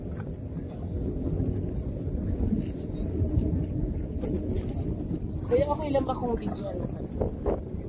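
Wind on the microphone over the low rumble of the tour boat's engine, with a few sharp knocks on the deck and hull. A voice calls out briefly about five and a half seconds in.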